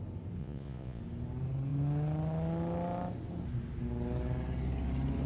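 Car engine accelerating hard, its note climbing steadily, dropping suddenly about three seconds in, then climbing again.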